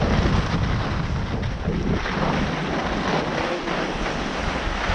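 Wind buffeting an action camera's microphone and the hiss and scrape of skis on packed snow during a downhill run, a steady rushing noise. Right at the start a short falling vocal call is briefly the loudest sound.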